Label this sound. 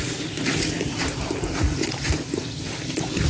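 footsteps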